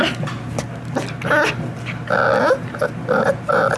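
Pembroke Welsh Corgi puppy growling in several short growls while tugging on a rope toy.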